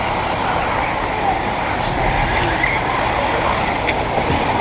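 Steady rushing outdoor noise, mostly wind on the microphone, with faint short whines from 1/8-scale electric RC buggies running on the track.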